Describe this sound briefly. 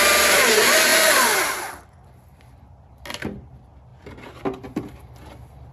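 Electric chainsaw cutting a log with a steady high whine.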